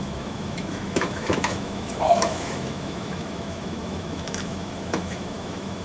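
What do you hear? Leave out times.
A few light clicks and taps from a computer mouse and a drinks can being handled.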